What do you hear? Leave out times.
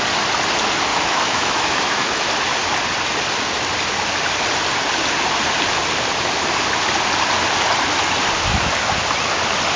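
A flooded, swollen stream after a heavy downpour: muddy water rushing in a steady wash.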